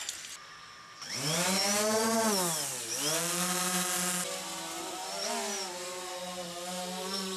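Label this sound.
drone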